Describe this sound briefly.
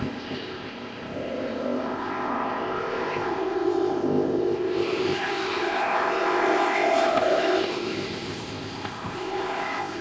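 600cc supersport racing motorcycles running hard on track, several at once, their engines repeatedly rising and falling in pitch as they pass one after another through a hairpin.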